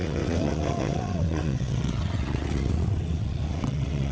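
Dirt bike engines revving hard under load as riders attempt a steep dirt hill climb.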